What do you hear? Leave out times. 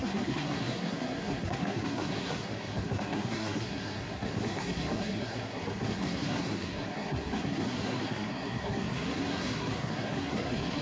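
Freight train of tank cars and open-top hopper cars rolling past: a steady rumble of steel wheels on rail with a rapid clickety-clack as the wheels cross rail joints.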